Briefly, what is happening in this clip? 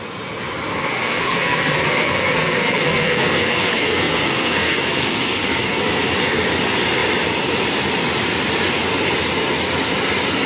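An intermodal freight train hauled by an electric locomotive passes through a station. The wagons carry lorry semi-trailers.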